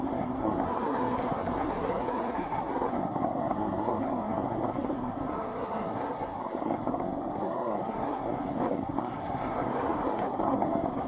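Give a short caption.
Soft urethane longboard wheels rolling over asphalt, a steady loud rolling noise mixed with wind on the board-mounted microphone.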